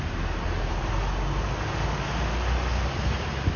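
Steady street traffic noise, a rumble of passing cars and motorbikes with wind on the microphone. There is a short knock near the end.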